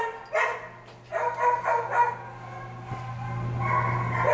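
Dogs barking in kennels: a run of about six short barks in the first two and a half seconds, then a longer drawn-out call near the end, over a steady low hum.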